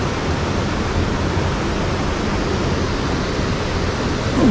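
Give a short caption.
Waterfall: water pouring steadily, an even rushing noise with no change in level.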